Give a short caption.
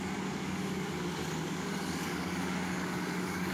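Cat 627G scrapers working in tandem, their diesel engines running hard in a steady loud drone.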